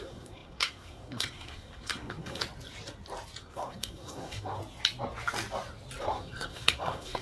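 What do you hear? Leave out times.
Close-up mouth sounds of a person chewing chicken and rice eaten by hand.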